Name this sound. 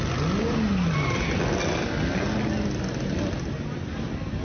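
motorcycle engine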